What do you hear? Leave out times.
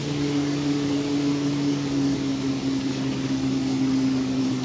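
A distant engine drone with a steady hum that slowly falls in pitch as it passes, over a constant outdoor hiss.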